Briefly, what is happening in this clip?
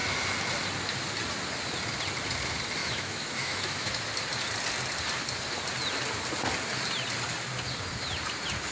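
Bamboo stems and leaves rustling and creaking in the wind.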